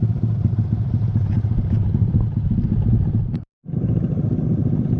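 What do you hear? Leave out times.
Small motorcycle engine idling steadily close by.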